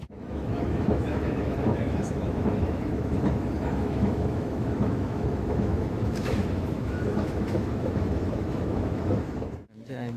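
Steady mechanical rumble of a moving escalator, with faint voices in the background.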